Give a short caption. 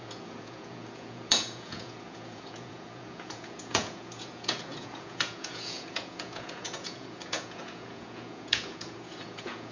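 Hard drive's power connector being pushed and worked onto its socket inside a media player's case.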